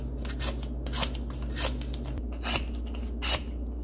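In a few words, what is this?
vegetable peeler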